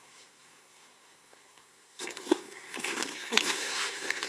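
A hand kneading damp, gritty groundbait mixed with pearl barley in a plastic bucket: faint crunching and squishing with a few clicks at first, then from about halfway a louder, busy crackling as the mixing speeds up. The bait is being worked until it clumps into balls.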